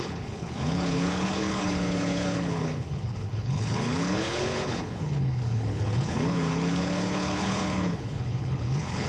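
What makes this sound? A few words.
car engine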